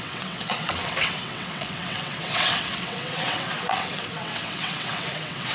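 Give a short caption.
Chicken breasts sizzling in oil and barbecue sauce in a non-stick frying pan, with metal tongs clicking against the pan as the pieces are turned. A few sharp clicks stand out.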